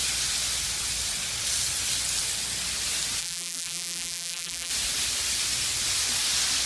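Needle ice (millions of thin ice shards from a thawing lake) churning and rolling over one another at the shore, a continuous high hiss that swells a few times.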